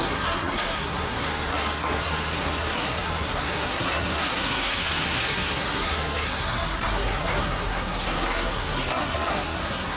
Auckland, New Zealand - Rail bridge, tin roof in rain
Under an open rail bridge there are tin roofs that protect cars from the trains above.
Sony PCM-D50, on board mics.
17 September 2016, ~15:00